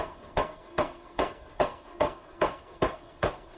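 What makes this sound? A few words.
power hammer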